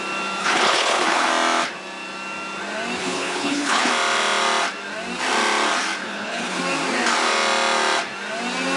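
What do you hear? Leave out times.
Electrolux Ergorapido Lithium cordless stick vacuum running on carpet. A steady motor hum runs under the brush-roll motor in the floor nozzle, which keeps speeding up and slowing down.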